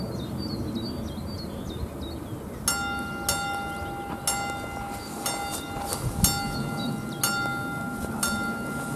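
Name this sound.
level crossing bell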